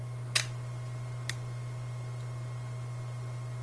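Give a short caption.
Steady low electrical hum.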